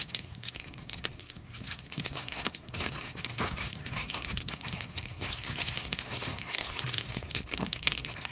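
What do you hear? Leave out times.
Wood campfire crackling, with a dense run of irregular small snaps and pops.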